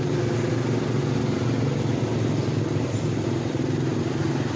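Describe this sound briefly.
Steady low drone of a running engine, holding an even pitch with no change in level.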